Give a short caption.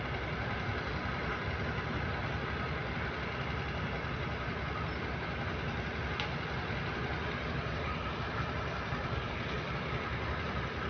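Concrete mixer trucks' diesel engines running steadily.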